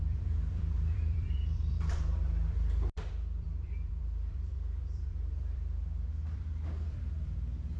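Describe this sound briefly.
Diesel engines of an aluminium catamaran passenger ferry running with a steady low drone as the ferry gets under way, heard from inside the cabin.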